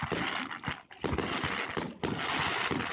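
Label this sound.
fireworks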